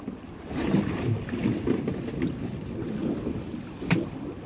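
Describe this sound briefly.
Uneven wind and water noise aboard a small fishing boat drifting with no engine note.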